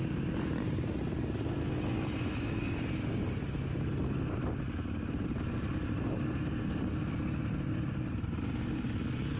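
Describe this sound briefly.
Off-road dirt bike engine running under load while riding, heard close up, the engine note rising and falling with the throttle.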